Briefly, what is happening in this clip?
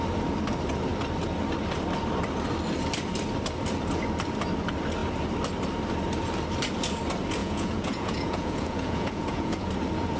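TU7A narrow-gauge diesel-hydraulic locomotive running along the line: a steady engine drone with a thin steady whine above it, and the wheels clicking irregularly over the rail joints.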